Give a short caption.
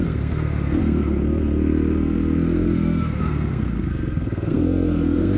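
Dirt bike engine being ridden hard, the revs climbing and dropping again and again through throttle changes and shifts, with some clattering.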